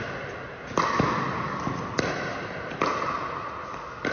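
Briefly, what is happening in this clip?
Pickleball rallies: paddles striking a hollow plastic pickleball, with the ball bouncing on the court, each sharp pock ringing and echoing around the hall.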